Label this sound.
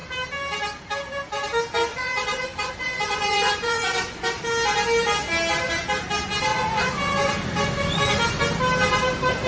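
bus horn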